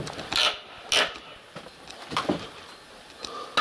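Four sharp, irregularly spaced knocks, the last and loudest near the end.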